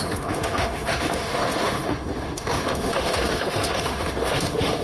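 Wood fire crackling in a grill: irregular light pops and clicks, with a sharper burst of crackles near the end.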